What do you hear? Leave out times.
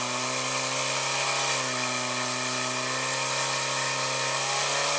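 Portable fire pump's engine running at high revs under load while it drives water through the attack hoses to the nozzles, its pitch wavering slightly.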